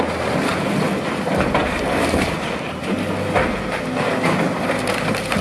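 Scrap handler's grab claw crushing a city bus's roof and windscreen: metal and glass crunching and cracking in many irregular sharp crackles over the machine's steady engine drone.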